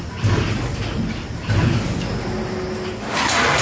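RONGWIN RWA05-1400PC1 full-servo CNC panel bender working a sheet-metal panel: three low mechanical thuds over a steady machine rumble as the bending blade strokes, with a sharper, brighter clatter near the end.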